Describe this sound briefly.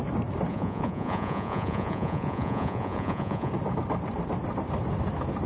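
Inside the cabin of an Airbus A320neo airliner rolling down the runway on its takeoff run: loud, steady engine and runway rumble with frequent rattles and knocks.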